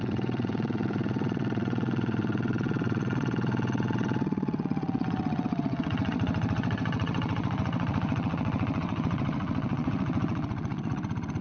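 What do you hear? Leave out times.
Walk-behind hand tractor engine running steadily while plowing a flooded rice paddy.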